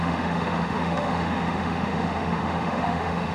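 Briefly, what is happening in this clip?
Helicopter flying overhead, its rotor and engine running steadily and loudly.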